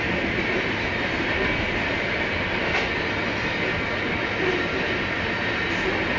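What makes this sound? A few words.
freight train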